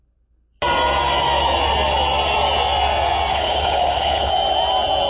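Crowd cheering and whooping, with many voices rising and falling in pitch. It starts suddenly after about a second of near silence, and a steady high tone runs underneath.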